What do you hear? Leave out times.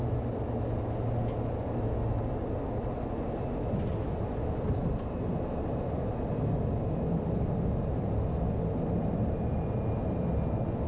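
Steady drone of a Cessna 208 Grand Caravan's single PT6A turboprop engine and propeller, mixed with airflow noise, heard inside the cockpit on final approach.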